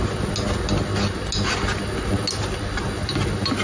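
Chopsticks stirring minced beef in a cooking pot, knocking and scraping against the pot with about a dozen light, irregular clicks.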